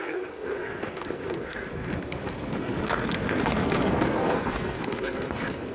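Mountain bike rolling downhill over a dirt forest trail: knobbly tyres on loose soil with quick clicks and rattles from the bike, and wind buffeting the mount-mounted microphone. It grows louder about one and a half seconds in as the bike picks up speed.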